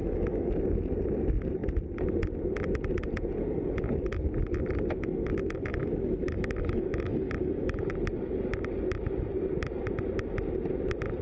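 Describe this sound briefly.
Steady rush of wind and road noise at a racing cyclist's GoPro Hero 3+ at speed.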